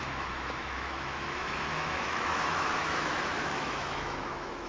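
Road traffic noise: a steady hum that swells as a vehicle passes, loudest about two to three seconds in, then fades.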